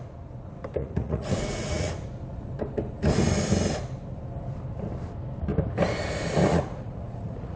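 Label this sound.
cordless drill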